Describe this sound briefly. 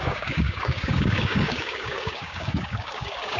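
Water sloshing and trickling against and inside a small wooden outrigger boat, with irregular low rumbles underneath.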